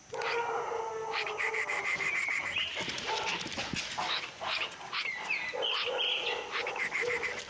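Young Caucasian Shepherd dog whining in drawn-out calls, first about half a second in and again in the second half, with sharp clicks in between. A loud thump comes near the end.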